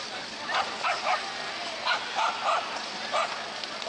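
A dog barking: seven short barks, three about a second in, three more around two seconds in and a last one near the end.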